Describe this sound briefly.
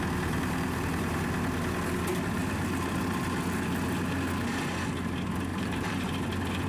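Engines of tracked rice harvesters running steadily as the machines crawl through the paddy.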